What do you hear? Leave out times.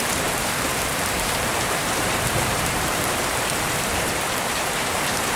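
Steady rain with deep rolling thunder, heard through an open window.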